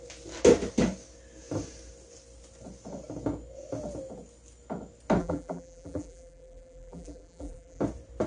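Hands spreading pieces of cooked chicken in a ceramic casserole dish: irregular soft taps and clicks of fingers and meat against the dish, with a louder knock about half a second in, over a faint steady hum.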